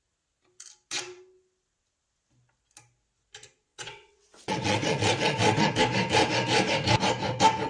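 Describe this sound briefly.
Hand file rasping back and forth across a beech-wood screwdriver handle clamped in a vise, in rapid, steady strokes.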